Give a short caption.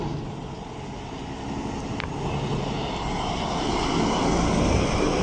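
DAF lorry hauling a curtainsider trailer approaching and passing close by, its diesel engine and tyres growing louder to a peak as it goes past.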